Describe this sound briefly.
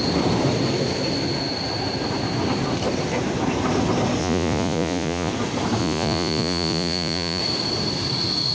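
Six-car ER9M electric multiple unit passing close by, its wheels squealing on the curve in a high steady tone.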